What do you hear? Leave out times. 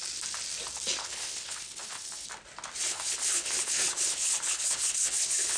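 Stiff yellow nylon bristle brush scrubbed by hand back and forth over a wet, degreaser-soaked cast-iron small-block 350 engine block, in a quick run of scratchy strokes with a few brief pauses.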